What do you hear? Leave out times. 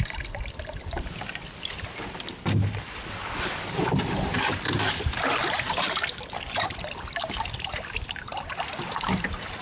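Canoe paddling: a wooden paddle dipping and pulling through calm water, with irregular splashes and drips and a few sharp knocks.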